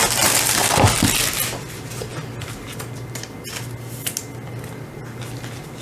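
The foil wrapper of a trading card pack being torn open and crinkled by hand, for about two seconds, then only a few faint ticks.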